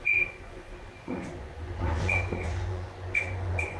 Sound effects > Objects / House appliances
The sound of a damaged fluorescent capacitor trying to turn on the light.